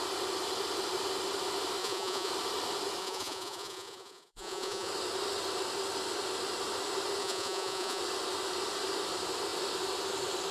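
Vegetable fritters deep-frying in hot oil in a pan: a steady sizzle. It cuts off briefly about four seconds in, resumes, and fades toward the end.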